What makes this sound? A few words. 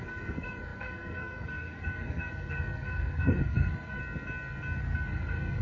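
railroad crossing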